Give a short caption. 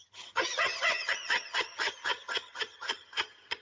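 People laughing in several bouts of quick, repeated ha sounds, with short pauses between the bouts.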